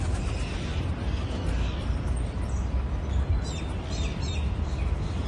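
Birds chirping in short, scattered calls, with a cluster of them about three and a half seconds in, over a steady low rumble.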